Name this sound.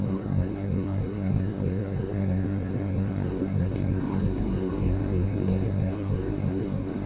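hum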